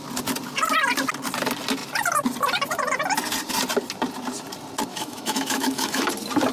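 A large cardboard shipping box being handled and pulled open: cardboard scraping and crackling, with many small knocks and short squeaks of cardboard rubbing on cardboard.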